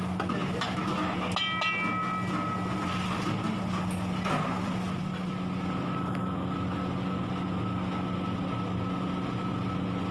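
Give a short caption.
Sliced onions frying in bubbling oil in a large steel kadhai, with a few scrapes of a long steel ladle, over a steady low machine hum.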